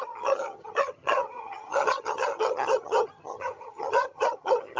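Several dogs barking over and over, a few barks a second, overlapping one another.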